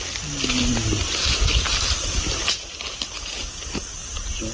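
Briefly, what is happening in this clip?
Irregular rustling and crackling of dry leaf litter and brush being stepped on and handled.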